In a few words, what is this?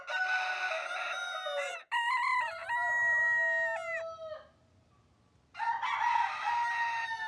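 rooster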